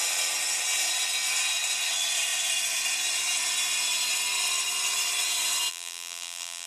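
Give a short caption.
Milwaukee M18 Fuel 9-inch cordless cutoff saw, fitted with a Roc Crusher Supreme segmented diamond blade, wet-cutting through a concrete paver.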